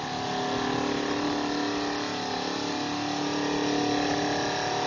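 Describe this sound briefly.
Double-axis CNC wood turning lathe running, two wooden blanks spinning as its cutters turn them into beaded spindles: a steady motor hum under a constant hiss of cutting.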